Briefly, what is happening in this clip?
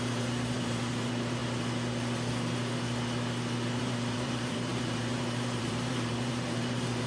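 Shop ventilation fan running with a steady hum.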